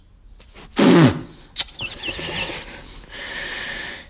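Mr Bean's wordless vocal noises: a loud, breathy huff about a second in whose pitch drops steeply, followed by a sharp click, a few quick high chirps and about a second of steady hiss.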